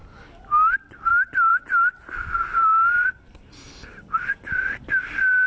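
A person whistling to call a dog: a run of short rising whistles, then a longer held note, a pause of about a second, and a second run of short whistles ending in a held note.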